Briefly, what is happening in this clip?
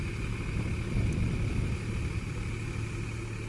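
New Holland 4710 Excel tractor's three-cylinder diesel engine running steadily as it pulls a rotary tiller through a flooded, muddy field.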